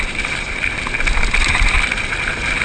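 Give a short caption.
Mountain bike rolling down a rocky gravel singletrack.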